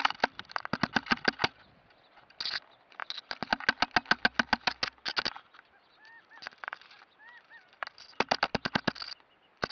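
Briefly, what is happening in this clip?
Male woodpecker pecking hard at a trail camera's housing, heard from inside the camera.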